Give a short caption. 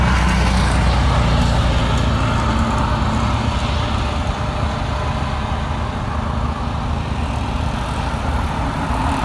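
Boeing 787 airliner's jet engines running at taxi power.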